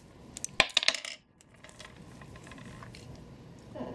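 Brass clock movement clinking as it is handled and turned over: a quick cluster of sharp metallic clicks in the first second and a half, then only faint handling.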